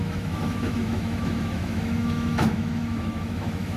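Caterpillar tracked hydraulic excavator's diesel engine running with a steady low rumble and a faint whine that comes and goes as the hydraulics work. A single sharp knock about two and a half seconds in.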